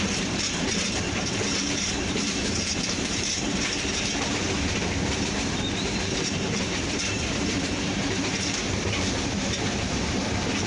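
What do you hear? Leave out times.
Inside the cab of a moving Hitachi-built PHA-20 diesel-electric locomotive: a steady, loud mix of engine noise and wheels running over the track.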